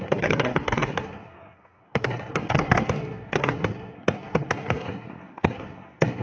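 Firecrackers packed in a burning effigy going off: a dense crackle of sharp bangs that dies down about one and a half seconds in, then starts again suddenly and continues as irregular sharp cracks.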